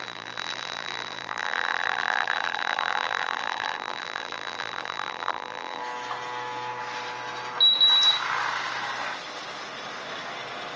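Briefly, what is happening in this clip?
Servo motors of a small robotic arm whining in stretches as it swings, lifts and tips a plastic ingredient cup over a saucepan.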